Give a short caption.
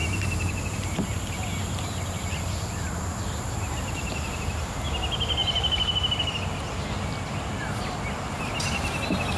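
Outdoor ambience of birds calling: short repeated chirps, later a few falling whistled calls, over a low background noise.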